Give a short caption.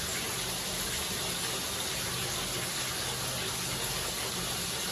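Bathtub filling with water: a steady, unbroken rush of running water into the tub.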